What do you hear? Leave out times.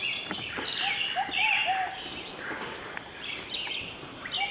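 Amazonian forest bird chorus: many birds chirping and trilling over one another, over a steady high-pitched drone.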